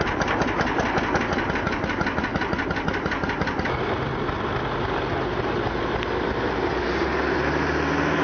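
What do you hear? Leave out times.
Old tractor engines running, with a rapid, even exhaust beat through most of the clip. The sound changes abruptly several times as different tractors are heard.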